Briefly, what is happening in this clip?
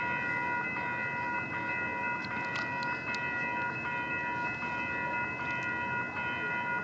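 A train approaching: a steady rumble of rail noise under a set of steady high tones that hold through the whole stretch.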